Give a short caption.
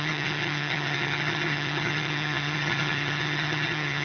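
Steady hum of an electric kitchen appliance motor running without change.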